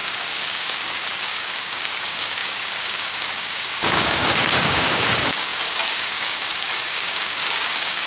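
Steady crackling hiss, like rain pattering, with a louder rush of noise about four seconds in that lasts about a second and a half.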